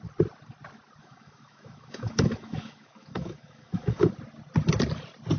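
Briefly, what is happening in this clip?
Computer keyboard keys and mouse buttons clicking at an irregular pace, singly and in short runs.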